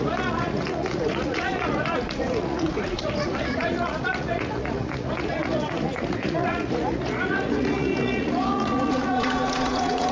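Many spectators talking at once along a parade route, a mix of overlapping voices. About eight seconds in, a long steady held tone starts and carries on past the end.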